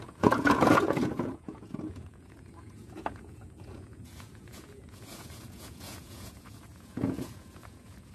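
Empty plastic bottles tumbling out of a plastic basket and clattering onto a bamboo deck: a loud jumble of about a second near the start, followed by a few lighter knocks and handling noises.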